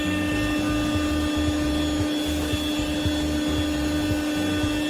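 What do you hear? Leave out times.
CNC milling machine spindle running with a small end mill cutting aluminium: a steady machine hum with a constant pitched whine and fainter high tones above it, unchanging at a constant level.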